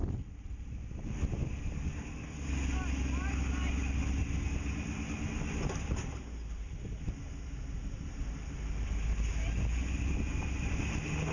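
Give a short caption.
Engine of a built Jeep rock crawler running under load as it crawls over boulders, revving up and down.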